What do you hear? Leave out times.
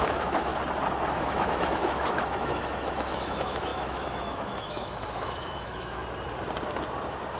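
New Holland TX63 combine harvester running steadily as it cuts rice, a dense, continuous machine noise.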